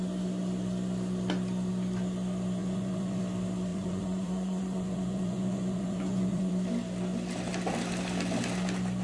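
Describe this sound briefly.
Industrial lockstitch sewing machine (Juki DDL series) with its motor humming steadily while the machine stands idle.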